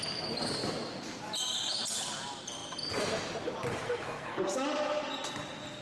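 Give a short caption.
Basketball dribbled on a hardwood gym floor during a scrimmage, with many short high sneaker squeaks from players cutting and stopping, and players calling out. Everything echoes in a large sports hall.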